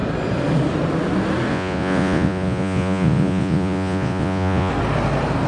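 City road traffic: a steady wash of vehicle noise with a low engine hum, a car's low rumble building near the end as it approaches on the road.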